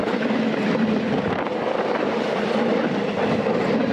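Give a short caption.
Indian Railways express train approaching and passing at speed.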